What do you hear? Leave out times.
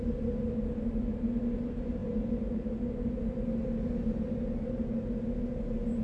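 Background score: a low sustained drone of two held tones over a steady low rumble, unchanging throughout.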